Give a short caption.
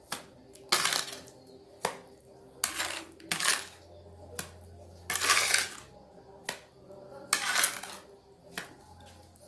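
Steel trowel working wet cement mortar.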